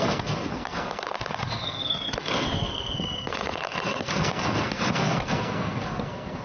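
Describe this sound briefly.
Aerial fireworks bursting: a dense run of sharp bangs and crackling pops.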